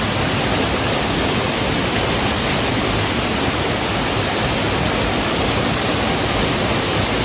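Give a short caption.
Steady rushing of a rocky mountain stream's water cascading over boulders.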